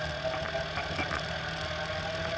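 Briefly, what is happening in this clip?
Quad bike (ATV) engine running steadily, its pitch easing up and down with the throttle, heard from a camera mounted on the quad.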